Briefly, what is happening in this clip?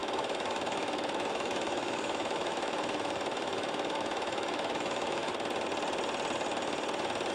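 Film projector running steadily, its motor and film mechanism making an even, unchanging mechanical clatter.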